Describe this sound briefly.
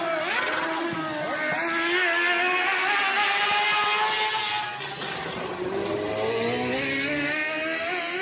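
Dirt late model race cars' V8 engines at speed on a dirt oval, the pitch climbing as they accelerate and falling away as they lift, over and over as the cars come by and go around, the sound swelling and fading with each pass.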